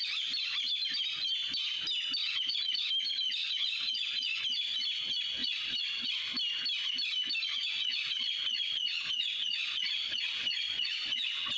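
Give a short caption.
Barred rail (tikling) calls played as a looped trapping lure: a continuous, rapid run of harsh, high notes.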